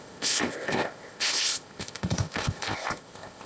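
A sheet of printed card being handled and moved: two short papery rustles, about a half and one and a half seconds in, then a few faint light taps.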